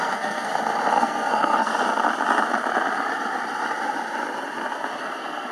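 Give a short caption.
Four-wheeler (ATV) engine heard through the ice on an underwater microphone as it drives off across the lake.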